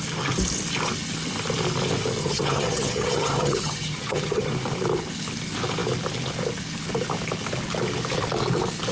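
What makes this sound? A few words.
water tap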